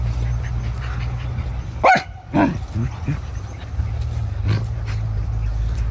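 Dogs in rough play-fighting: one sharp, loud bark about one and a half seconds in, followed by a few quieter short yips.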